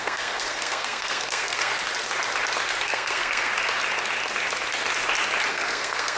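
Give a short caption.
Audience applauding.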